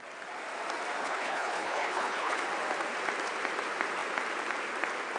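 Audience applauding, faint and distant, starting and building up about half a second in, then holding steady.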